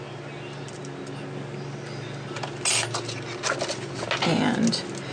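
Metal cutting die and plates clinking and clattering as they are handled on an electric die-cutting machine, starting a little over halfway through, with one sharp click just before the end.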